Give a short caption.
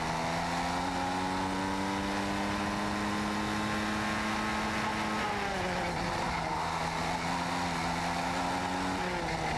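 Swissauto 250 twin-cylinder two-stroke kart engine running hard on track.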